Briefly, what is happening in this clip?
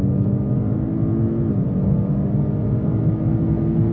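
2016 Audi S8 Plus twin-turbo V8 under full-throttle acceleration from a standstill, heard from the cabin.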